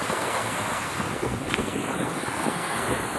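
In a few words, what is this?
waves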